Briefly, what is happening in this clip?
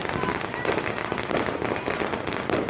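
Aerial fireworks going off overhead: a dense, unbroken run of crackling pops and bangs.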